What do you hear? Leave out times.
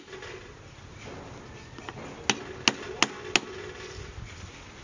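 A cleaver striking a round wooden chopping block while cutting garlic cloves.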